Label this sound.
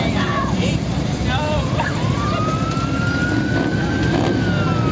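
siren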